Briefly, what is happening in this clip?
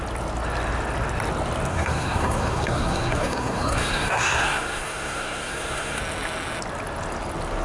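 A person breathing close to the microphone.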